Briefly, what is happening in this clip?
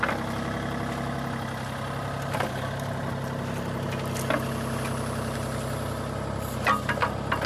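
Kubota U35-4 mini-excavator's diesel engine running steadily at idle.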